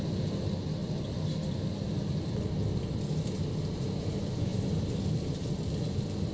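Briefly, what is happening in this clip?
Steady low rumble of gas stove burners with the hiss and sizzle of food cooking in hot pans.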